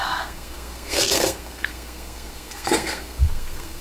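Close-miked eating: a person slurping and chewing glass noodles from Andong braised chicken, with a few short wet slurps and mouth smacks. A dull thump comes about three and a half seconds in.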